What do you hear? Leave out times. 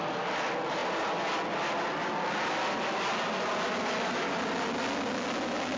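Lockheed Martin F-22 Raptor's twin turbofan engines: loud, steady jet noise as the fighter flies a banking pass overhead.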